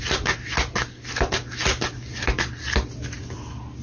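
A deck of oracle cards being shuffled by hand: a quick run of sharp card snaps, about five a second, that stops about three seconds in.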